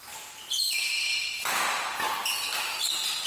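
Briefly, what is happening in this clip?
Badminton rally on an indoor court: sports shoes squeak on the court floor in short, high-pitched squeals that come in clusters, with sharp racket hits on the shuttlecock.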